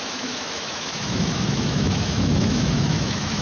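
Heavy rain and floodwater rushing down a street, a steady hiss; about a second in, a low rumble of thunder comes in and swells.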